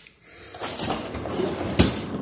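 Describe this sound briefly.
Frozen food being handled in a freezer: a cardboard frozen-pizza box and packages rustle and scrape against the shelves, with several sharp knocks.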